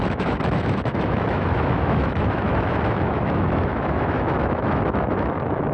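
Wind buffeting the microphone: a steady, loud rushing rumble that flickers unevenly.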